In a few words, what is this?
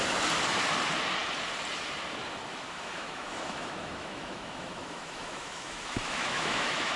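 ocean waves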